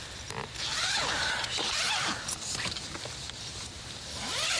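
Tent fabric rustling and rasping as someone moves about inside, in two stretches: about a second in, and again near the end.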